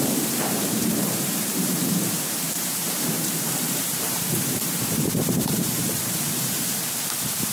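Heavy rain pouring down in a severe windy thunderstorm: a steady hiss with low rumbling surges, the strongest about five seconds in, and a few sharp ticks.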